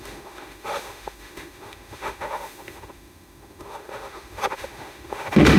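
Footsteps scuffing over a debris-strewn concrete floor. About five and a half seconds in comes a sudden loud bang that rings and echoes away over about a second.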